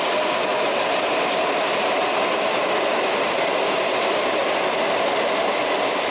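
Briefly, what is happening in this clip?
E4 series double-decker Shinkansen running along the platform and pulling away.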